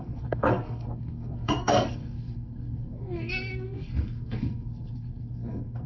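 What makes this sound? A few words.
cat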